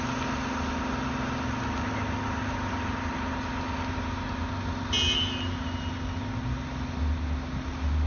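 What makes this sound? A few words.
street noise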